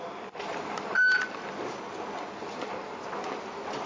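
MRT fare gate card reader giving one short, high beep about a second in, the acceptance tone as a stored-value fare card is tapped at the barrier. A steady hubbub of station ambience runs underneath.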